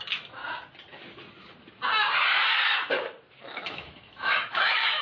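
Blue-and-gold macaws squawking: loud, harsh calls, the longest about a second long starting about two seconds in, another around five seconds, with shorter squawks between.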